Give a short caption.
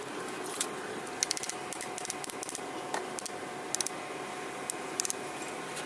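Steady low machine hum with a few faint steady tones, overlaid by scattered light clicks and taps of hands handling oily metal parts.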